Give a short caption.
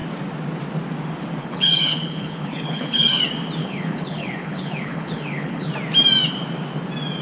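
Wild songbirds calling.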